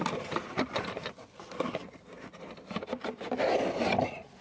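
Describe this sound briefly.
Gloved hands handling a new distributor cap in its cardboard box: an irregular string of scrapes, rubs and sharp clicks of cardboard and plastic.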